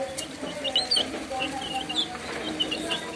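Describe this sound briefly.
A brood of young chickens peeping.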